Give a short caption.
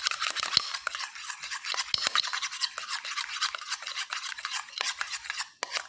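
A steel spoon stirring and scraping a sticky paste of turmeric, aloe vera gel and honey around a small bowl: a rapid, continuous rasping, with a few short pauses.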